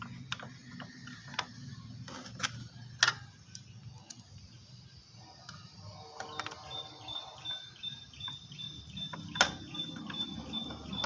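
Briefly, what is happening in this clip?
Hand screwdriver turning screws to fasten an electric bike's new controller, with scattered sharp clicks of the tool and screws.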